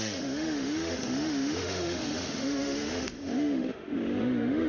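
Enduro dirt bike engine revving up and down about twice a second as the throttle is worked on a slippery, muddy climb, the rear wheel spinning for grip. The engine note drops briefly just before four seconds in, then the revving resumes.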